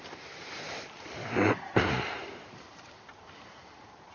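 Two short, breathy vocal sounds from a person, without words, close together near the middle.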